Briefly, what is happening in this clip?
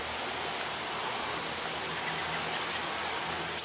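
Steady outdoor background hiss, with a few brief, sharp high chirps or clicks.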